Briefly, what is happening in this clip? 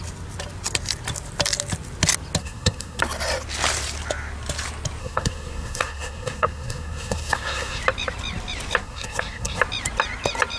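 Food-prep knocking: a few scattered knife knocks on a wooden cutting board as red onions are peeled and cut.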